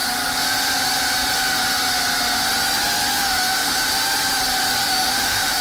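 FPV quadcopter's brushless motors and propellers whining steadily, heard from the drone's own on-board camera; the pitch wavers slightly with throttle.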